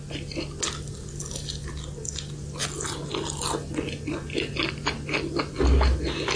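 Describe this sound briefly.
A person biting and chewing crispy Spicy Mala fried chicken close to the microphone.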